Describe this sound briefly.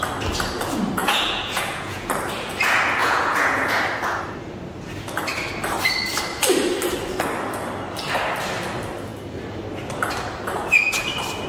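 Table tennis rallies: the ball clicking off the bats and the table in quick runs of hits, with short pauses between points.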